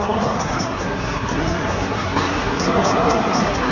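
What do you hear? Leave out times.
Marker pen squeaking on a whiteboard as words are written.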